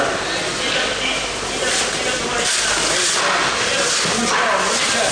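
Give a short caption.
Busy fish-market crowd: many overlapping voices of vendors and shoppers talking at once, with a few short noisy bursts through the chatter.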